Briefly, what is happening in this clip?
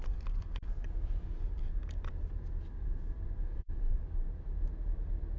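Steady low rumble of road, engine and wind noise in a moving car.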